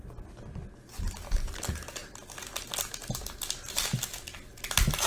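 Foil wrapper of a trading card pack crinkling and crackling as it is handled, with a few soft knocks, the crackle loudest and densest about five seconds in.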